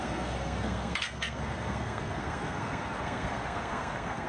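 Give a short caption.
Road traffic and a vehicle engine running close by, a steady rumbling noise.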